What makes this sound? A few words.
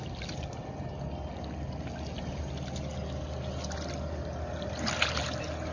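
outboard motor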